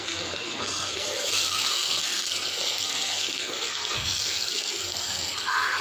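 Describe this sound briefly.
Steady sizzling of hot oil and spices in a kadai as boiled potatoes are crumbled in by hand and stirred with a steel spatula.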